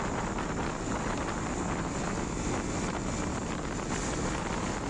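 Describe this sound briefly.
Wind rushing steadily over the microphone, loudest of all, with a TVS Raider 125's single-cylinder engine running hard under it as the motorcycle holds high speed, near 100 km/h.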